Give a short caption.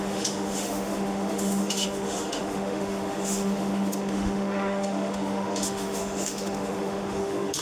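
Scattered metal clinks and knocks of globe valve parts being handled and fitted together in a bench vise, over a steady machinery hum.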